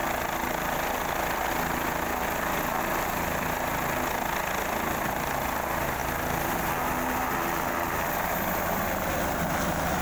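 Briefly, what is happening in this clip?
Light turbine helicopter running on the pad with its rotor turning: a steady, loud blend of turbine whine and rotor noise.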